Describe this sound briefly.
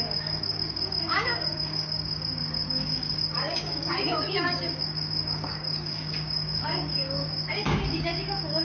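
Indistinct women's voices talking, with a steady high-pitched whine or insect-like trill running underneath.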